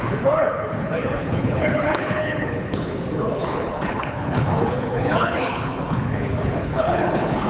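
Basketball bouncing on a gym floor during a game: scattered sharp knocks of the ball among the overlapping voices of players and spectators calling out.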